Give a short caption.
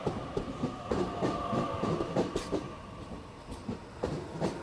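Sydney Trains Waratah (A-set) double-deck electric train passing close by over the points, its wheels clacking over rail joints and crossings.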